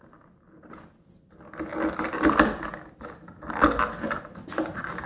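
A wall light switch and its wires being handled and worked with a screwdriver: irregular small clicks and scrapes of metal and plastic, starting about one and a half seconds in.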